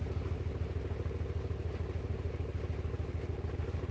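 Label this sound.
boat engine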